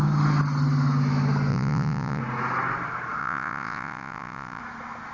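A car driving past on the road, its engine hum loudest at the start and fading away over about three seconds as it moves off.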